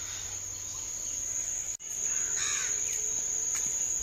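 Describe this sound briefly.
Rural outdoor ambience.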